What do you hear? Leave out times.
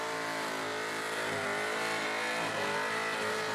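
Holden Commodore ute's V8 engine held at high revs through a burnout, the revs dipping and climbing again repeatedly, over the noise of the spinning rear tyres.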